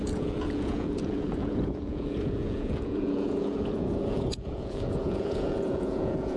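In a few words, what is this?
wind noise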